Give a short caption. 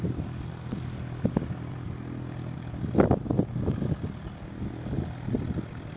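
Single-engine light aircraft taxiing on grass, its propeller engine running at a steady low drone. Irregular gusts of wind buffet the microphone.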